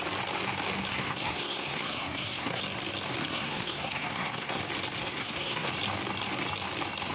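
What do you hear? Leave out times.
Electric hand mixer running steadily, its two wire beaters whisking a thin, runny egg batter in a bowl.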